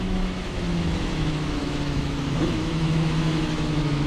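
Suzuki GSX-R1000 inline-four engine running at speed under way, its note slowly falling as the bike decelerates, with wind rushing over the microphone.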